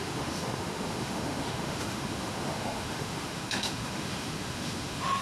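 A large aluminium pot of soup boiling with a steady hiss of bubbling; a couple of sharp metal clinks of a ladle against the pot come a little past the middle.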